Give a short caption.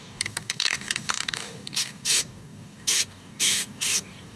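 Aerosol can of spray paint being shaken.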